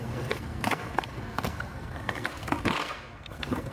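Skateboard on concrete: wheels rolling, with a series of sharp clacks as the board's tail and deck strike the ground during flatground tricks.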